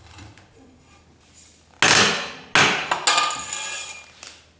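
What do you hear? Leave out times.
Metal knocks and bangs from a long steel pipe worked against a car wheel that is corroded onto its hub.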